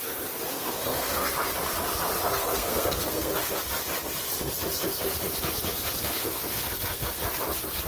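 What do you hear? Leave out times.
High-velocity pet dryer blowing a steady, loud rush of air through its hose nozzle into a dog's coat.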